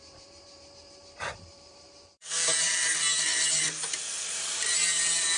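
Metalworking on a Volkswagen T3's steel bodywork: after a quiet stretch with a single click, a loud, even tool noise starts suddenly about halfway through and keeps going, dipping briefly twice.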